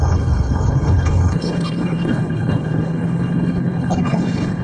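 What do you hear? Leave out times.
Car driving on a rough dirt road, heard from inside the cabin: a steady low rumble of engine and tyres.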